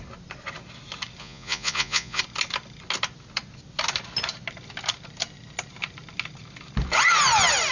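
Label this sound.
electric motor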